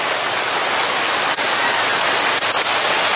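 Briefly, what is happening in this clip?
Steady outdoor hiss of open-air ambience, with a few very brief high chirps in little groups of two or three.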